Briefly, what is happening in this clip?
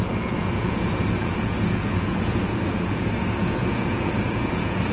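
Steady rumble and hum of a train, with constant low droning tones and no change in level.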